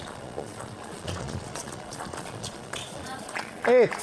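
Celluloid-plastic table tennis ball clicking off rubber-faced bats and the table in an irregular run of sharp ticks during a doubles rally. Near the end, a short shout at the point's finish.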